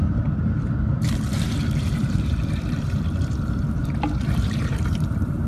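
Water poured from a plastic pitcher into a large cast-iron pot of browned chicken and sausage, splashing onto the meat. The pouring starts about a second in and thins out near the end, over a steady low rumble.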